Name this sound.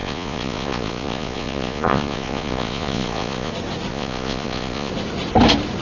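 car interior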